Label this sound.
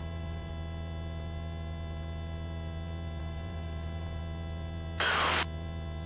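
intercom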